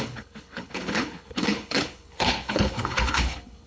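A plastic serving plate clattering against a glass baking bowl as the plate is laid over the bowl and the two are turned over to unmold a flan. Several light knocks, then a heavier thump about two and a half seconds in as the upturned bowl comes down on the counter.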